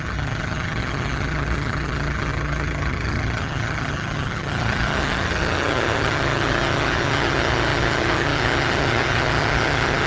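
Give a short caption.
Predator 212cc single-cylinder four-stroke engine running loud and steady.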